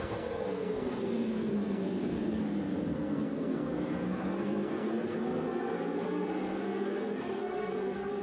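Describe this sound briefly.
Racing motorcycles at full speed, several engines heard together.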